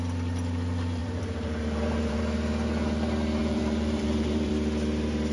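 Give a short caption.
Satoh Bison S650G tractor's small 1-litre four-cylinder gasoline engine running steadily under load while blading gravel.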